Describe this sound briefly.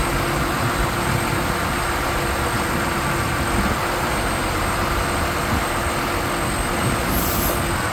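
Iveco Stralis truck's six-cylinder diesel engine running steadily while its hydraulic loader crane is worked.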